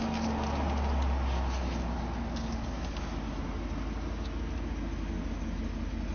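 Vortec 350 V8 of a 1978 Chevy pickup heard from inside the cab while driving: a low engine rumble with road noise that swells about a second in and then runs steady.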